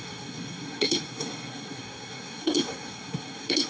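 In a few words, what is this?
computer mouse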